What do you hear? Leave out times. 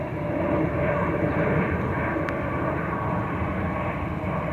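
Steady engine rumble of an Airbus A320neo with Pratt & Whitney PW1127G geared turbofans flying overhead.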